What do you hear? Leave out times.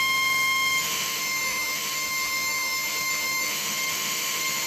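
Drill press running, spinning a VW intake valve.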